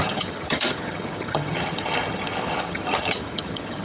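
Utility knife cutting paper along a metal ruler on a cutting mat: a few sharp clicks and scrapes of blade and ruler, loudest just under a second in, with a smaller cluster a little past three seconds.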